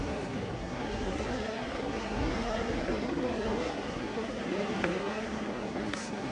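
Steady wind blowing across the microphone, a low, rushing noise with no pauses.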